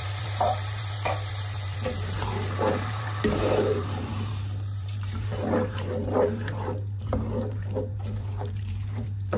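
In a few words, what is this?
frying pan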